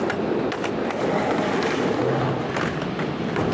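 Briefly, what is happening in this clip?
Skateboard wheels rolling back and forth across a half-pipe ramp, a rumble that swells and fades with each pass, broken by sharp clacks of the board against the ramp.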